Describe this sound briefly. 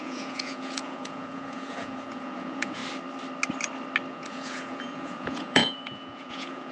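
Small clicks, scrapes and plastic rustles of hands unscrewing an external tyre pressure monitoring sensor and swapping its coin-cell battery, over a steady hum.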